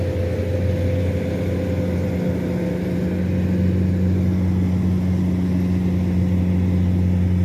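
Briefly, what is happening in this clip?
Laverda Fiatagri 3650 combine harvester running under load with its straw-making drum, a loud steady mechanical drone with a deep hum.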